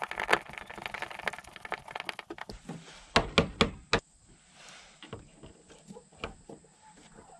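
Hand screwdriver driving screws through a door track into wooden coop boards: a run of rapid clicks for about three seconds, then a few sharper clicks, then fainter ticks.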